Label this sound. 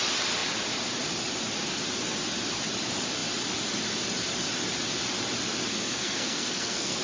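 sledgehammer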